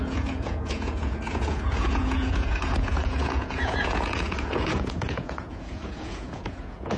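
Plastic cat-food bag crinkling and rustling as a tabby cat carries it in its mouth and drags it over carpet: an irregular run of small crackles, with a brief lull about two thirds of the way through.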